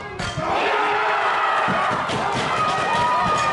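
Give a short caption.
Players and spectators shouting and calling over one another on a football pitch.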